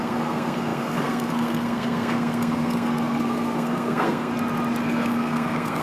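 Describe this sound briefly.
Outdoor ambience with a distant siren wailing.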